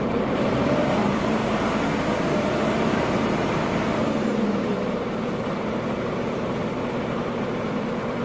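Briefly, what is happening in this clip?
Scania N94UA articulated city bus's diesel engine heard from inside the passenger cabin as it drives.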